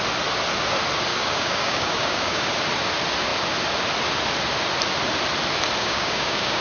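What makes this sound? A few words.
hiss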